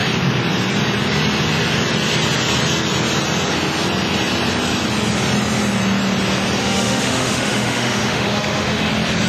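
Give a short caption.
Several dirt-track race cars' engines running as the pack circles the oval: a steady, loud drone whose pitch wavers slightly as the cars go through the turns.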